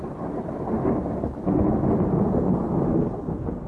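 A low rumbling noise, building louder after about a second and easing off near the end.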